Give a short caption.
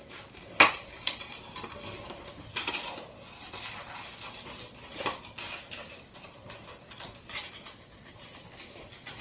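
Scissors cutting a curved shape out of a paper index card: faint, scattered snips and paper rustling.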